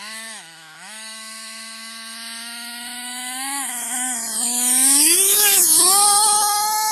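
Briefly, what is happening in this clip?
HPI RC truggy's 4.6 cc nitro engine revving up and down as the truggy is driven, its pitch climbing and dropping again and again.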